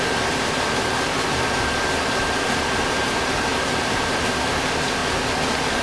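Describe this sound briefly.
Steady electric machine hum with a thin high whine above it, and no distinct knocks or clicks.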